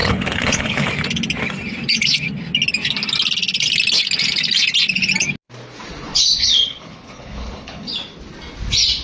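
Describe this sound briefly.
Caged lovebirds chirping.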